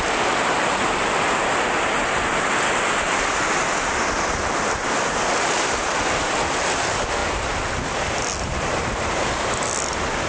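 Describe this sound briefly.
Small surf waves breaking and washing up the shallow beach, a steady rush of water, with wind buffeting the microphone.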